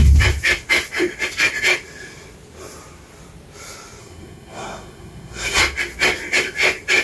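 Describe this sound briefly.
Three quick flurries of knife strikes on a heavy punching bag, each of six to ten rapid blows, with short sharp exhaled breaths on each strike.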